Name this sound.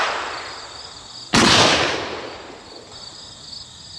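revolver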